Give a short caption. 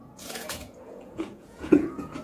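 Close-up eating sounds: chewing and crunching raw onion, with a few short crisp crunches and smacks.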